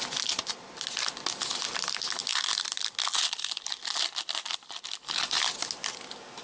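Plastic trading-card pack wrapper being torn open and crinkled by hand, a quick run of sharp crackles and rustles that stops about five and a half seconds in.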